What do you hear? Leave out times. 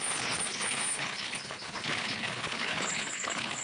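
Wind buffeting a microphone held out of a moving passenger train's window, mixed with the train's running noise: a loud, steady, crackling rush.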